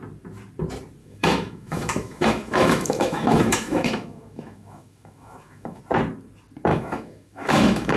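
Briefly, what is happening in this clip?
Plastic end cover of a quartz heater being handled and pressed onto its metal body: a series of knocks, clicks and rattles of plastic against metal.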